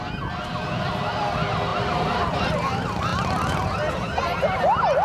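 Several police and emergency-vehicle sirens wailing and yelping at once, overlapping, with a quicker, louder yelp near the end, over a low rumble of motorcycle engines.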